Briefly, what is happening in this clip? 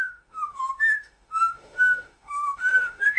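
Timneh African grey parrot whistling a string of short notes that glide up and down in pitch.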